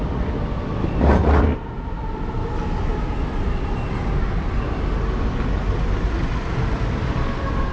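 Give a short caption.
Electric skateboard riding on city pavement: a steady rumble of wheels and wind, with whines that slide down and back up in pitch as speed changes.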